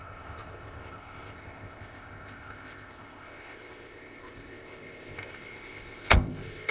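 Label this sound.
car door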